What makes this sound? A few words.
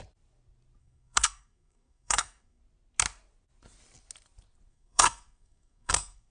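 slime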